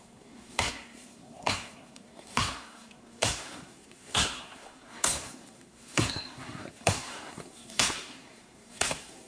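Hatchet chopping through brushwood branches: a sharp chop about once a second, eleven strokes in all.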